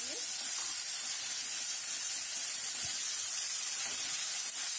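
Tomato puree frying in hot oil in a kadhai: a steady sizzling hiss.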